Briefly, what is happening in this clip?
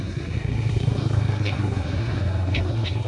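A motor engine passing by.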